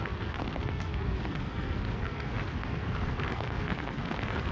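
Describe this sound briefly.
Rain falling on an open umbrella held overhead: a steady hiss dotted with many sharp drop hits.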